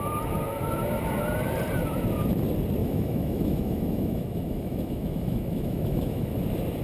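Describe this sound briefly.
Follow car driving downhill with wind rushing over its outside-mounted camera microphone: a loud, steady low rumble of wind buffeting, tyre and engine noise.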